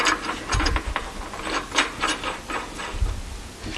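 Steel ER32 collet nut, a collet snapped into it, being threaded by hand onto an MT3 ER32 collet chuck body: scattered light metallic clicks and rubs, with a dull knock about a second in and another a little after three seconds.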